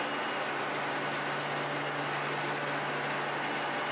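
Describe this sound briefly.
A Madrid Metro Serie 8000 train standing at the platform with its doors open: a steady hum from its onboard equipment under a constant hiss.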